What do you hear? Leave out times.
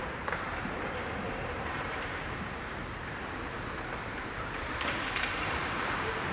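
Ice hockey play: skates scraping over the ice, with several sharp clacks of sticks on the puck and scattered shouts from players.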